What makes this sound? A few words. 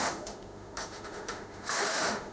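casserole dish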